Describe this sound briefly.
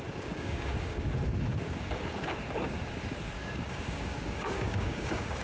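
Komatsu D61EX crawler bulldozer's diesel engine running steadily under load, with its steel tracks clattering and rock grinding.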